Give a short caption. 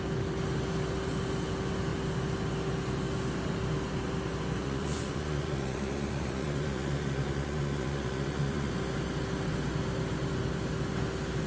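Vehicle engine running steadily at idle, a constant low drone with a steady hum tone over it.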